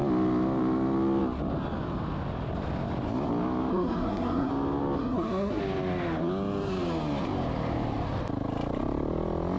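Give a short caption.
Motocross dirt bike engine ridden hard around a jump track, its pitch climbing and dropping again and again as the throttle is opened and chopped between jumps.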